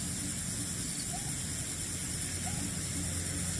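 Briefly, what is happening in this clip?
A steady high-pitched night chorus of insects over a low hum.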